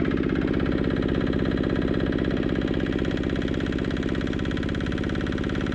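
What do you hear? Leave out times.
Single-cylinder diesel engine chugging steadily as it belt-drives an empty jaw crusher, with the throttle being worked to bring up the speed.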